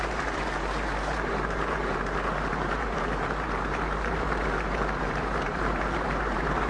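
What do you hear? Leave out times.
A large hall audience applauding steadily and without a break: a standing ovation greeting the speaker just announced. A steady low hum from the old recording runs underneath.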